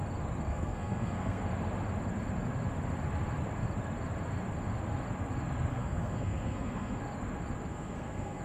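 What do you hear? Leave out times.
Jet engines of a departing Boeing 777-300 making a steady, continuous low rumble.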